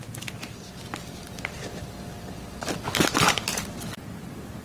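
Plastic wrapping crinkling in a short loud burst about three seconds in as a bagged monaka wafer sweet is picked up and handled, after a few light ticks.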